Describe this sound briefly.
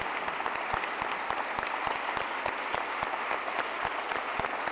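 A large crowd applauding steadily, with many overlapping hand claps.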